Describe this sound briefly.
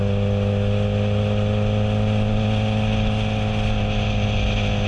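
Motorcycle engine running under way, with wind rushing past the helmet-mounted microphone.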